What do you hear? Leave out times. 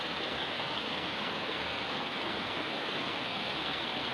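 Water rushing steadily over a rocky waterfall, a loud, even hiss.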